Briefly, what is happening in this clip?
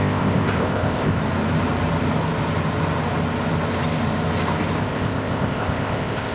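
Diesel engine of a long-reach excavator running steadily while its long arm hoists a bucket of earth out of the pit.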